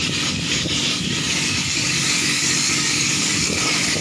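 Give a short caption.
Pressure washer running steadily, its motor and pump humming under the hiss of the high-pressure water jet striking concrete.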